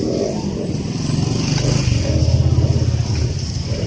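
A small engine running with a low, rapidly pulsing rumble that grows louder after about a second and a half, then eases near the end.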